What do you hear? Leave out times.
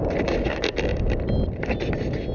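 Airflow rushing over the microphone of a camera carried by a paraglider in flight: a loud, steady low rumble. A few times, runs of short high beeps from the paragliding variometer.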